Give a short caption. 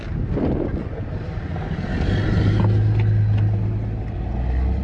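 Gusty wind buffeting the microphone in low rumbles.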